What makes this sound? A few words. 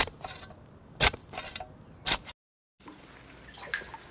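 water drip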